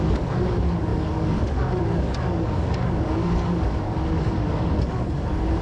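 Mini jet boat engine running hard, its pitch rising and falling a little as the throttle changes, with hiss of rushing water and occasional sharp slaps of waves against the hull.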